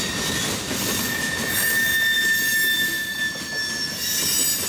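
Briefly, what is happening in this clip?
Freight train of tank cars, boxcars and covered hoppers rolling past at close range, its wheels letting out short high squeals over the rumble.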